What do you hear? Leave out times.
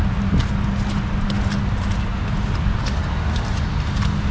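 Steady outdoor noise of wind rumbling on the microphone over city traffic.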